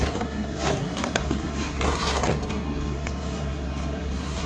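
Clear plastic blister packaging of an action figure being handled, giving scattered light clicks and short crinkling rustles over a steady low hum.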